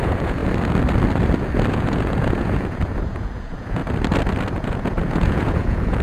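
Gusty wind buffeting the camera's microphone, over storm surf breaking on the beach; the gusts ease briefly a little over halfway through.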